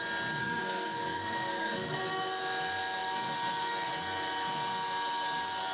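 Several semi-truck air horns blaring at once in a steady, loud chord of overlapping tones, with another horn joining about two seconds in.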